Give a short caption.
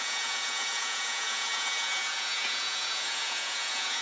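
Handheld hair dryer running steadily, a loud rush of blown air with a thin steady whine in it.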